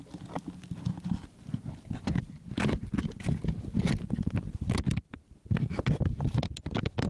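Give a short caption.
Handling noise right at the microphone.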